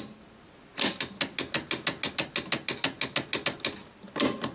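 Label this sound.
switch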